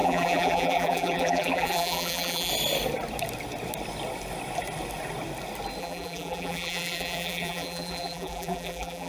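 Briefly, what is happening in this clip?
Scuba diver breathing through a regulator underwater.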